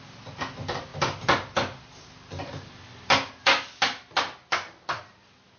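Hammer blows on the wooden frame under a kitchen counter, as a lower cabinet is fitted. An uneven run of strikes comes first, then six evenly spaced, louder blows at about three a second.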